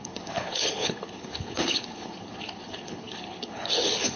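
Someone eating from a bowl with a metal spoon: a few sharp clicks and scrapes of the spoon in the bowl of rice, with quiet chewing between them.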